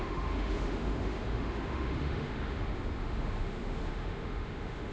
"Friday morning metro and soundwalk in Paris in the time of COVID19": Soundwalk
Friday, October 16th 2020: Paris is scarlett zone for COVID-19 pandemic.
One way trip walking from Airbnb flat to the metro 7 from Stalingrad to Jussieu and short walking to Sorbonne Campus for Rencontres nationales recherches en musique
Start at 8:46 p.m. end at 10:33 p.m. duration 46’37”
As binaural recording is suggested headphones listening.
Path is associated with synchronized GPS track recorded in the (kmz, kml, gpx) files downloadable here:
For same set of recording go to:
Loc=51267